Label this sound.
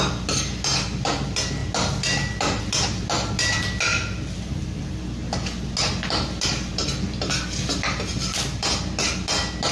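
spoon and pan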